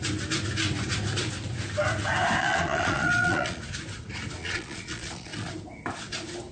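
A rooster crows once, a single long call of about a second and a half starting a little over one and a half seconds in. Under it and throughout, a pestle scrapes and knocks in a mortar (cobek) as sambal is ground.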